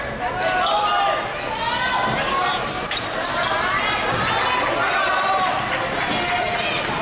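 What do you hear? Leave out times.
Basketball bouncing on a hardwood gym floor, heard over the steady chatter of spectators in the gym.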